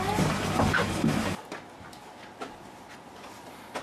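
A few soft knocks in small-room noise. After about a second and a half it drops to near silence.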